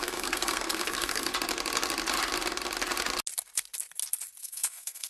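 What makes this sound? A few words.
noise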